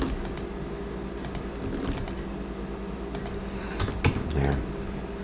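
Computer keyboard keys clicking as shortcuts are pressed: a dozen or so scattered, irregular clicks, some in quick pairs, over a steady low hum.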